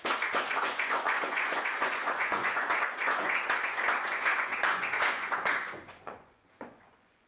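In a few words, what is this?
applause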